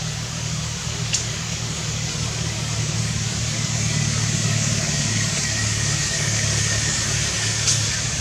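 Steady low engine rumble, with a faint click about a second in and another near the end.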